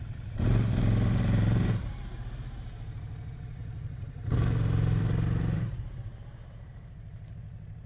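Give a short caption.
Police motorcycle engine running at low speed.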